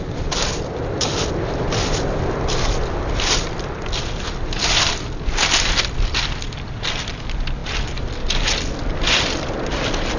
chesil cove, Portland, Dorset, UK - chesil cove
27 December, ~13:00